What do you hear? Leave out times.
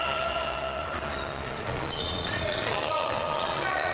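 Live basketball play on a hardwood court in a reverberant sports hall: the ball bouncing, with players' voices and short squeaks.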